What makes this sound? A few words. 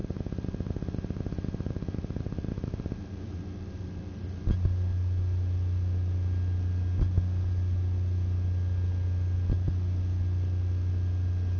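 hum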